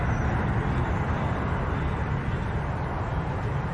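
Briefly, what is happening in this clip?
Jet airliner climbing away after takeoff, its engines making a steady, deep rumble.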